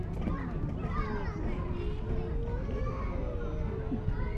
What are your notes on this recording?
A sunny day in a busy town centre play area.